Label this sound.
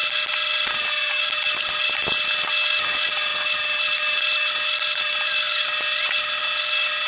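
wood pieces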